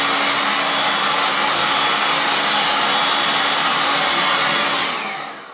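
Handheld electric heat gun blowing steadily while it softens a plastic wheel-rim protector ring. It is switched off about four and a half seconds in, and its fan winds down with a falling whine; a light knock follows near the end.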